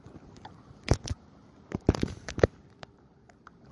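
Small waves slapping against the hull of a Yamaha VX jet ski floating at rest, its engine not running: short, irregular knocks and splashes, with a cluster of them about one and a half seconds in.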